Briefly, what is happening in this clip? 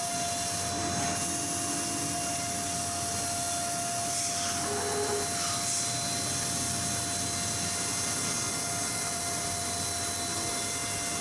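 High-speed CNC milling machine cutting aluminium sheet with a small end mill: a steady high whine from the spindle over a constant hissing cutting noise, with a few brief louder rasps as the cutter moves through the metal.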